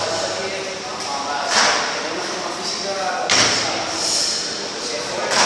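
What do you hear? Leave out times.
Repeated box-jump landings.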